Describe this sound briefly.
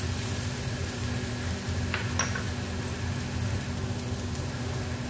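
Chopped garlic sizzling softly in a little oil in a wok, just starting to brown.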